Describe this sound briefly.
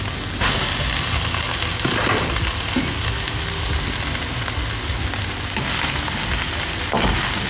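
Stir-fried noodles and vegetables sizzling in a hot pan as they are stirred, a steady hiss broken by a few sharp knocks of the utensil against the pan.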